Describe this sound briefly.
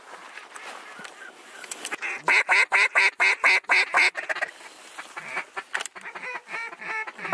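Hand-blown mallard duck call.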